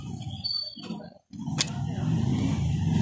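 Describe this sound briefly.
Low steady rumble of a running motor vehicle engine.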